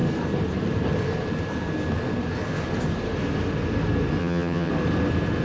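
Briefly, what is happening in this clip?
Cabin noise inside a MAZ 105.065 articulated city bus under way: a steady low engine and road rumble with a faint constant high whine.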